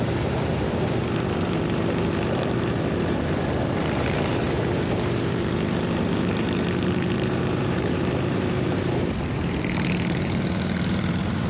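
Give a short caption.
Harley-Davidson V-twin motorcycle engine running steadily while riding, a continuous low drone.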